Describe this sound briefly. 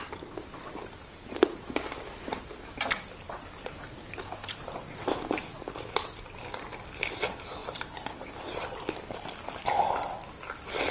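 Close-up eating sounds of people chewing and biting into chicken bones, with many sharp, irregular crunches and cracks between bouts of chewing.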